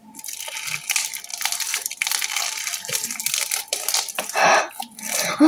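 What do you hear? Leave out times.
Hands kneading and stretching a large batch of glue-and-borax slime, with sticky crackling and tearing as it pulls apart.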